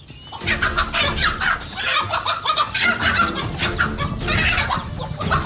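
Domestic hen squawking and clucking in rapid, repeated alarm calls, starting about a second in, while a raptor attacks her and her chicks.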